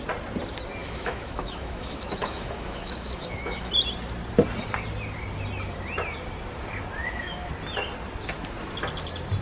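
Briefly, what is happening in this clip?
Birds chirping and warbling in short, varied calls, over a low steady hum, with a few sharp knocks.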